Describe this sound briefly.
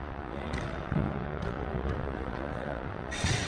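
Jokgu ball impacts during play, kicked and bouncing on the court.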